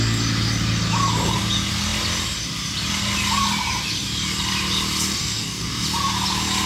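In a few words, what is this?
bird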